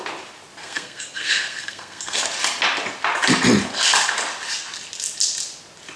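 Rustling, scraping and knocking of things being handled and moved, with one heavy thump a little more than halfway through.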